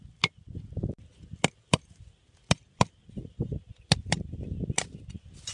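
Machete chopping a thin wooden stick: about nine sharp cuts, mostly in pairs, with rustling and handling noise between the strokes.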